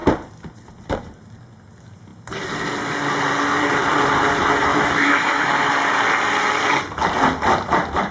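Handheld stick blender in a plastic measuring cup of cold-process soap batter, blending in titanium dioxide colorant. A few sharp knocks at the start, then the motor runs steadily for several seconds, comes in short pulses, and runs steadily again near the end.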